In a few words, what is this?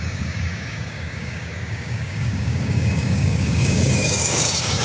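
jet airliner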